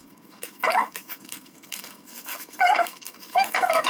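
Scissors cutting through moist, rubbery kelp: light clicks of the blades and about four short squeaks as they slice the fronds.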